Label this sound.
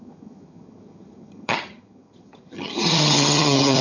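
man's groan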